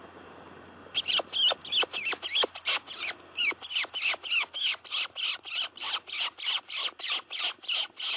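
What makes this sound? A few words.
predator call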